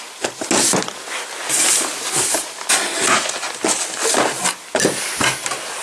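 Handling noise as a cardboard gift box and a small leather case are set down into a cardboard shipping box: soft rustling of cardboard broken by irregular knocks, the loudest about half a second in and again about five seconds in.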